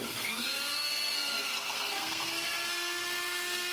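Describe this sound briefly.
Cordless drill turning a 19/64-inch high-speed steel bit through a rusted broken steel stud, enlarging the pilot hole to drill the stud out. It runs in spurts with short stops.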